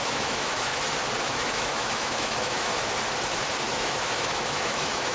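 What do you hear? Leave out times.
Artificial waterfall: a single column of water pouring from a concrete spout and splashing into a pool, a steady rushing that does not change.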